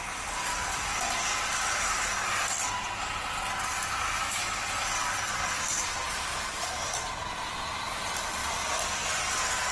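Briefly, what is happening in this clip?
Battery-powered Track Racer toy race track running: its small motor and lift belts whir steadily as little plastic cars rattle along the plastic track.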